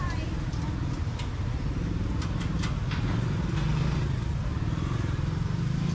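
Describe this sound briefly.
Busy street-market ambience.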